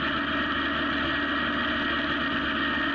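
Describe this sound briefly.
Honda CB750 inline-four motorcycle engine running steadily at cruising speed.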